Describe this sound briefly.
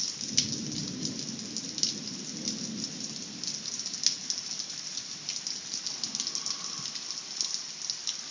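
Heavy rain falling steadily: a dense hiss of pattering drops.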